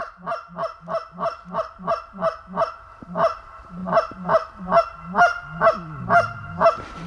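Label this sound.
goose call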